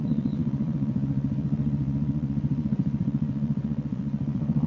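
A motor running steadily: a low rumble with a fast, even pulse.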